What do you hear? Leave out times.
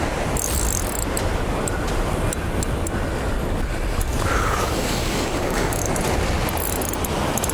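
Strong wind buffeting the microphone in a steady low rumble, over surf washing against the jetty rocks.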